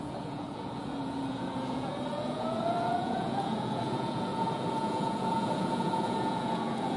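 Berlin S-Bahn electric train pulling out of the station: its traction motors whine, rising in pitch as it gathers speed, then levelling off, over a steady wheel-on-rail rumble.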